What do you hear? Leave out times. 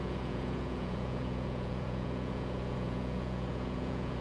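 Kubota U17 mini excavator's three-cylinder diesel engine running steadily under hydraulic work.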